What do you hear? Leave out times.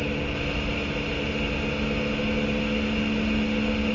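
Steady flight-deck noise of an Airbus A319 in flight: a constant rush of air with a machinery drone holding several unchanging hums.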